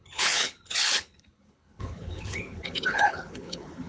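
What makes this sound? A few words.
spray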